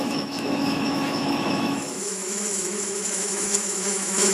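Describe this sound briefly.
Insects buzzing in a steady drone.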